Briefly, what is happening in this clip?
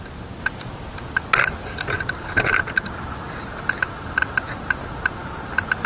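A few handling clicks and knocks.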